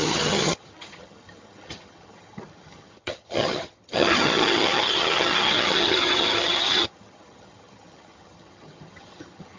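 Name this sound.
drill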